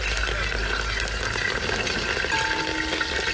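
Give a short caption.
Fresh curry leaves, mustard seeds and dried red chillies frying in hot oil in an aluminium uruli: a steady sizzle with many small crackles and pops as the leaves hit the oil.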